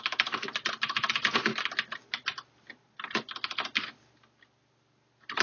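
Typing on a computer keyboard: a fast run of keystrokes for about three seconds, another short burst a second later, a pause, then a few more keys near the end.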